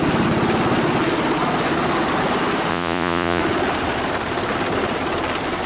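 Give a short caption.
MH-60S Seahawk helicopter hovering close by, a loud steady noise of main rotor and twin turboshaft engines.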